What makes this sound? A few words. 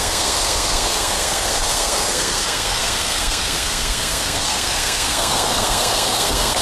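waterfall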